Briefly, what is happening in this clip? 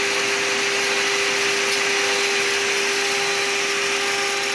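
HY6040 CNC router spindle spinning a 1/8" single-flute end mill at 15,000 RPM as it cuts a black sheet, a steady whine with a few held tones, together with the steady rush of a vacuum drawing the chips away through a shroud on the spindle.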